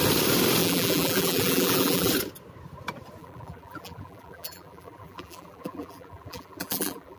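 Vistar domestic sewing machine running at speed for about three seconds, a loud steady rattle that stops abruptly. After it, scattered light clicks, with one sharper click about two-thirds of the way through.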